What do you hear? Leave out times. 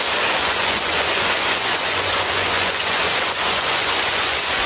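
Steady heavy rain, a constant even hiss with no thunder.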